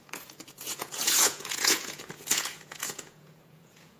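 Sticker packaging crinkling and rustling as it is handled, in bursts from about a second in, fading out about three seconds in.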